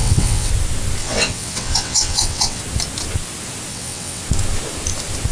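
A quick run of four or five light, sharp clicks about one and a half seconds in, with soft handling rumble before them and a few duller knocks near the end.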